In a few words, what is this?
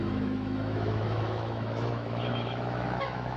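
traffic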